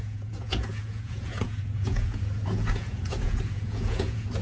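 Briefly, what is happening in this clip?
Footsteps walking through the house.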